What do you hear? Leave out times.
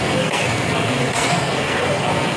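A large heavy knife chopping fish on a thick wooden chopping block.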